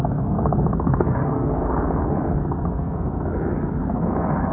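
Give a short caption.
Jet airliner flying overhead.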